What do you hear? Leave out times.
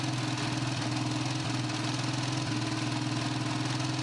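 Honda CG-125's single-cylinder four-stroke engine idling steadily. It has a light tappet tick because the valve clearances were deliberately left loose on the freshly rebuilt engine with its new piston.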